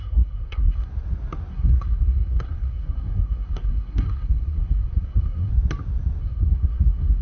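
About ten sharp clinks and knocks of cooking utensils, irregularly spaced through the first six seconds, some with a short metallic ring, over a steady low rumble.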